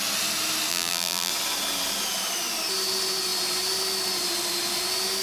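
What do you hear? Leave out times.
Cordless drill boring holes into a plywood workbench top with a Forstner bit through a wooden drill guide: a steady motor whine that drops in pitch as the bit bites. It runs in two long stretches.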